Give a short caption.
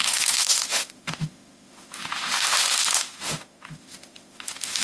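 Foam-bead slime (floam) squeezed and kneaded by hand, crackling and crunching as the tiny foam beads press together.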